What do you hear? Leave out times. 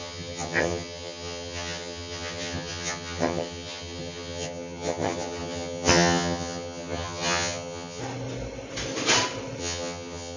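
A metal spoon clinks and scrapes against a steel frying pan as fried lentil fritters (dahi bara) are turned and lifted out of the hot oil, over a faint sizzle of frying.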